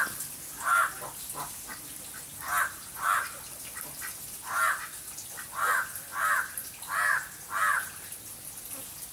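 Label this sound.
crow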